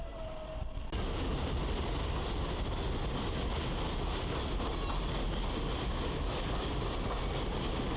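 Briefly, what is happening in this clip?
Vintage BMT BU wooden gate car train moving along elevated track, a steady noise of its wheels running on the rails.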